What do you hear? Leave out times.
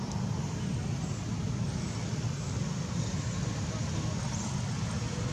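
A steady low outdoor rumble without a clear beat, with faint voices and a few light ticks now and then.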